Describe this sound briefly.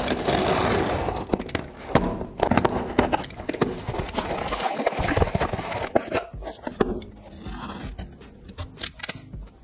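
Hands handling a cardboard shipping box and a plastic-wrapped smartwatch retail box: rustling, scraping and crinkling, broken by many sharp clicks and knocks.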